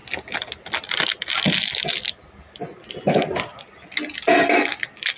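Metal spatula scraping and clinking against a wok while stirring a sauce, in several short irregular bursts.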